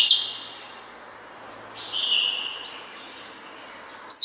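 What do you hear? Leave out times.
Oriental magpie-robin singing.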